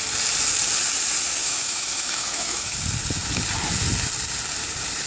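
Hot oil, carrots and meat in a cast-iron kazan hissing and sizzling steadily as water is poured in from a kettle and flashes to steam. A few low knocks come around the middle.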